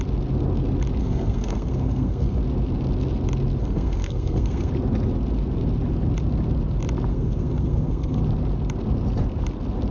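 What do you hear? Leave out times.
Car driving on a wet road, with a steady low engine and tyre rumble. Scattered light ticks of raindrops are heard over it.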